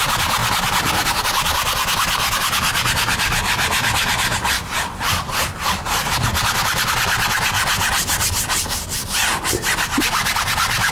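A paintbrush scrubbing oil paint across a canvas in rapid back-and-forth strokes, blending the color smooth, with a few short pauses.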